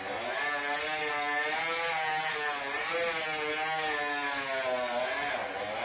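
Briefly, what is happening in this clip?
Chainsaw engine running under load, its pitch rising and falling over and over as it cuts.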